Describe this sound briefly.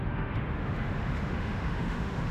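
Wind buffeting a GoPro's microphone in a rainstorm.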